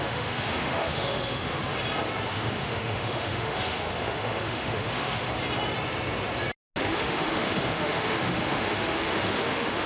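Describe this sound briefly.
Industrial fish-processing machinery running: a loud, steady mechanical din with repeated metallic squeals and clicking from the hand-fed processing machine and conveyors.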